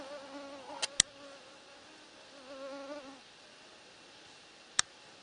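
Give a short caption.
Buzz of a small flying insect's wings, a wavering whine that fades out and comes back.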